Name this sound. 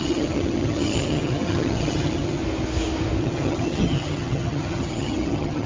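machine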